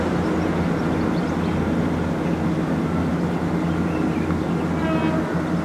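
Class 165 Turbo diesel multiple unit approaching slowly, its underfloor diesel engines giving a steady low drone.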